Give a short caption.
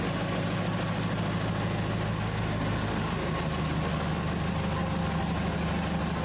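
Massey Ferguson tractor's diesel engine running steadily at low revs, its note shifting slightly late on.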